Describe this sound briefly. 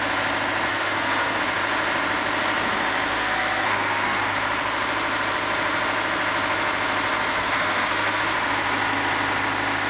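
A heavy engine running steadily, with a constant low hum under a dense hiss.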